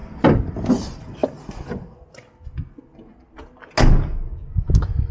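Truck cab door opened with a click, a few knocks and scuffs of climbing out, then the door slamming shut about four seconds in, the loudest sound.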